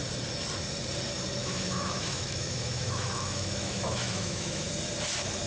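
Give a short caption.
Mooli paratha sizzling faintly on a hot nonstick tawa as ghee is spread over it by hand, over a steady low hum.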